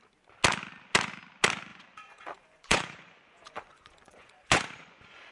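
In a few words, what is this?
shotgun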